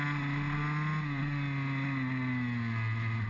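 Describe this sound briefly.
KTM 144 SX two-stroke single-cylinder supermoto engine heard from on board, revving hard up and down through the gears.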